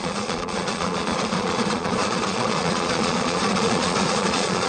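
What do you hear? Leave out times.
Steam locomotive running, heard from the cab as a steady rumble with wheels clattering on the rails.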